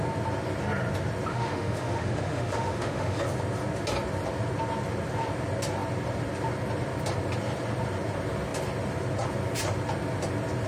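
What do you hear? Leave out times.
Kitchen range hood fan running with a steady hum, with occasional sharp clicks of a metal spatula against the wok.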